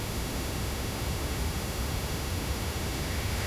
Soundscapes > Nature
Forest ambient with a birdsong (spatial)
ambient, birds, forest, nature